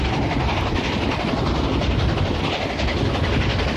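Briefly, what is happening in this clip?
Steam-hauled passenger train running steadily, a continuous loud rumble and clatter of its wheels on the rails.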